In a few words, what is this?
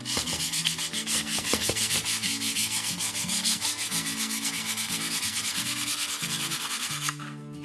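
sandpaper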